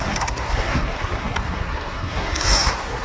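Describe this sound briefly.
Water rushing and splashing along the hull of a Laser Pico sailing dinghy under way, mixed with wind buffeting the microphone.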